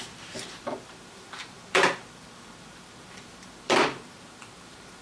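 Handling noise on a workbench: a few light clicks, then two sharp knocks about two seconds apart as hard objects are picked up and set down on the table.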